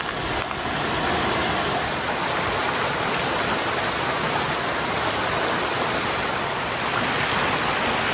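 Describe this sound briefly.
A small creek at low flow, water running and splashing down over rocks in little cascades; a steady sound of running water throughout.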